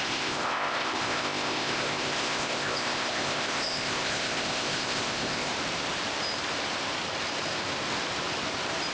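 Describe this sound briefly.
Steady, loud rushing noise of a packaging line's conveyors and crate-rotating machinery: an even hiss with no distinct knocks or clatter.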